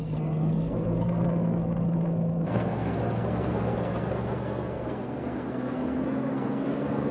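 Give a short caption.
Battle sounds in edited military footage.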